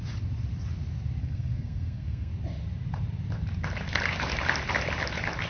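A small group applauding, starting about two-thirds of the way in, over a steady low rumble.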